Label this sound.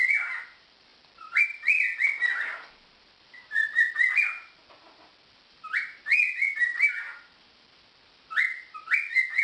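cockatiel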